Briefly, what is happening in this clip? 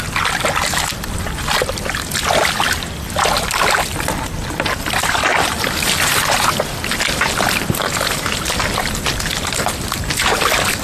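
Irregular splashing, sloshing and squelching of hands and bare feet moving through shallow muddy water and wet mud.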